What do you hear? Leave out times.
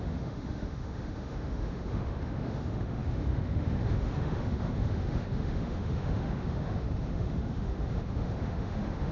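Wind rushing over the microphone of a first-generation Yamaha R3 riding at road speed: a steady low rumble, with the bike's engine and tyre noise underneath.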